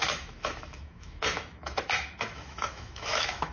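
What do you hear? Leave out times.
Irregular small clicks and clatters of a carbon-fibre exhaust heat-shield cover and its fasteners being handled and fitted onto its mounting brackets on a motorcycle.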